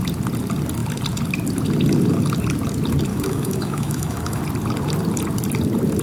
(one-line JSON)
{"title": "In the Provence", "date": "2011-09-20 14:00:00", "description": "Military plane flying over the countryside in Provence.", "latitude": "43.78", "longitude": "5.39", "altitude": "299", "timezone": "Europe/Paris"}